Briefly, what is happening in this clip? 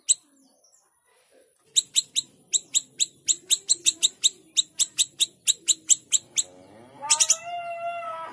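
Siri-siri kecil songbird chattering loudly.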